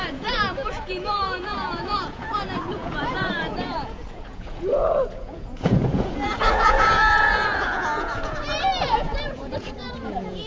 Children playing and swimming in the small port of the Island of Rava, Croatia